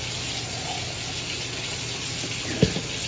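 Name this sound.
breathing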